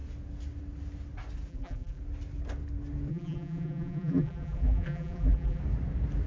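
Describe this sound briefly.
Steady hum and low rumble aboard the Shin Nihonkai Ferry car ferry Lilac, with a few clicks as a door to the outer deck is worked open.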